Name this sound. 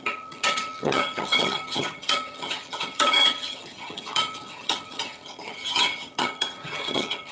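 spoon and bowl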